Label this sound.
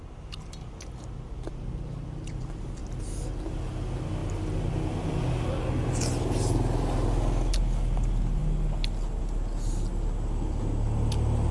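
vehicle engine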